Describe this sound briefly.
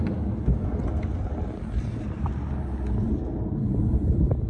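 Gusty wind buffeting the microphone: a steady low rumble with irregular thumps.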